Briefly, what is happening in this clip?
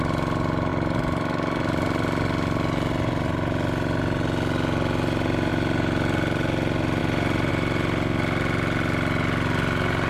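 Single-cylinder diesel engine of a Kubota RT155 walking tractor running steadily under load as it hauls a loaded trailer through deep mud.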